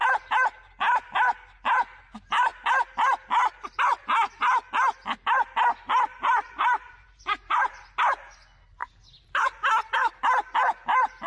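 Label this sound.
dog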